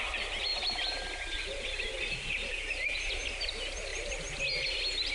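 Wild birds calling and singing: a dense mix of short chirps, whistles and trills, with a quick run of five high notes about four seconds in and a rapid trill just before the end.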